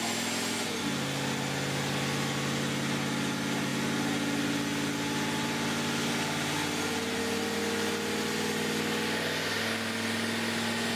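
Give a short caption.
ProCharger-supercharged Fox-body Ford Mustang engine running on a chassis dyno, held at steady speeds that shift up and down in steps.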